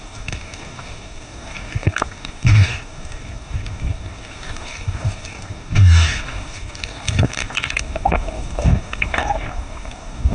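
Sea water sloshing and gurgling around a camera held at the surface, with two louder splashes about three and six seconds in and a few sharp knocks later on.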